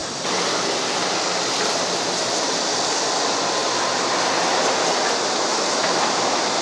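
Steady rushing outdoor background noise, a hiss that gets louder about half a second in.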